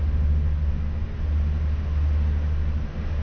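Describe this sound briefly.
Steady low mechanical hum and rumble of a detachable gondola's terminal machinery, heard from inside the cabin as it is carried slowly through the station.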